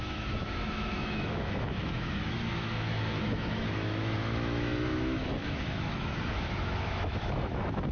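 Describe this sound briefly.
Onboard sound of a Yamaha YZF-R125's single-cylinder 125 cc four-stroke engine at speed on a track, its pitch climbing and dropping back again and again as the rider accelerates and shifts gears, over heavy wind rush on the camera microphone.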